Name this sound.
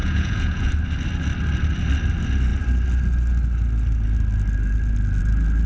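ATV engine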